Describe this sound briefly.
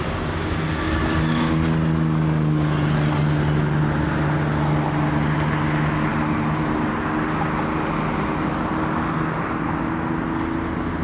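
Boeing 737-800's CFM56-7B turbofan engines passing overhead.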